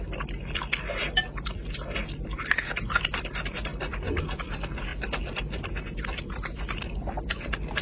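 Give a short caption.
A person chewing food close to the microphone, with a dense run of irregular short clicks and mouth noises.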